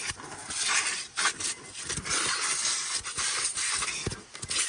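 Vacuum cleaner running, its nozzle dragged over car seat upholstery; the hiss of suction rises and falls as the nozzle moves and scrapes across the fabric.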